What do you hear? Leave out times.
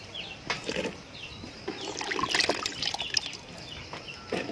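Hands working through pieces of peeled green banana in a basin of water and lifting them out by the handful: scattered small splashes and drips, with the wet pieces knocking together.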